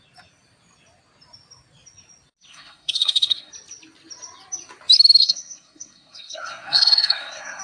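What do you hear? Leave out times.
Female canary calling for a male.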